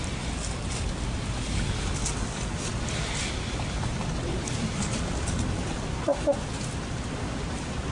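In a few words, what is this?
chicken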